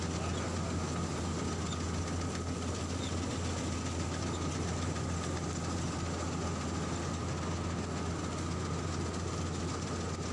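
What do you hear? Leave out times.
Diesel combine harvester running steadily as its header cuts standing wheat: a loud, even machine noise with a strong low drone and a thin steady whine above it.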